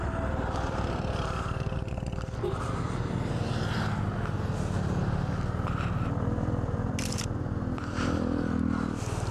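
Yamaha TMAX maxi-scooter's parallel-twin engine running, with wind and road noise. About two-thirds of the way in the engine note gets louder and higher for a few seconds.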